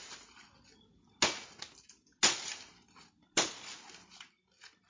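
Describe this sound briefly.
Machete chopping into the soft stem of a fallen banana tree.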